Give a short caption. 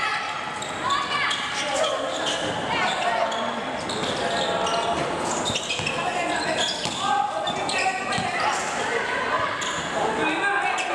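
Live basketball game sound in a large gym: the ball bouncing on the court under voices of players and spectators shouting.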